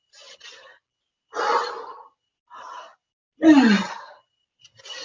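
A woman breathing hard from exertion, in time with a dumbbell exercise: quick breaths and loud voiced exhales like sighs, the loudest a little before the end, with a falling pitch.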